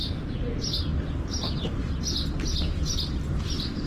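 A small bird chirping, short high chirps repeated about twice a second, over a low steady rumble.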